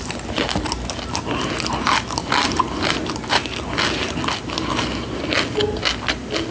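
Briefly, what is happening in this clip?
Close-up eating sounds of kanda bhajiya pav, fried onion fritters in bread: bites, irregular crunches and moist chewing clicks.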